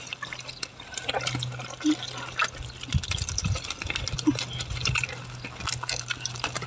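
Gloved hands digging and scooping wet riverbed mud: faint wet squelches with scattered small clicks and crackles of clods and grit, and a few soft low thuds a little before the middle.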